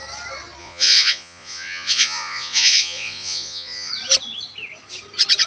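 Myna calling: bursts of rapid, harsh chattering notes about half a second in, around one and a half and two and a half seconds in and again near the end, with shorter whistled notes in between.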